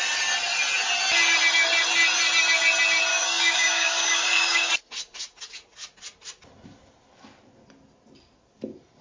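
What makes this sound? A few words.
chisel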